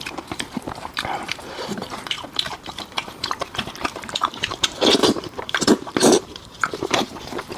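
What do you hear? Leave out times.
Close-miked eating of braised fish: wet chewing, lip-smacking and sucking, mixed with the squelch of gloved hands pulling the fish apart.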